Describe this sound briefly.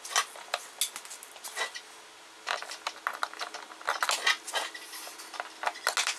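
Sharp clicks and scrapes of a screwdriver on the terminal screws of a NEMA 6-50 receptacle as the wires are tightened down.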